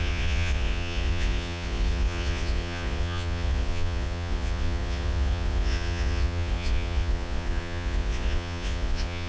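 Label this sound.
wind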